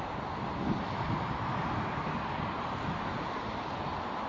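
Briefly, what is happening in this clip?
Airbus A350 on final approach with its gear down, passing low overhead: steady jet noise from its Rolls-Royce Trent XWB turbofans, with wind buffeting the microphone.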